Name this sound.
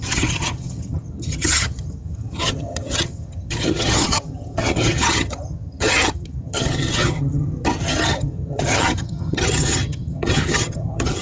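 scraper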